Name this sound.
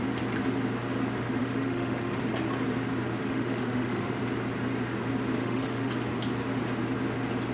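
fan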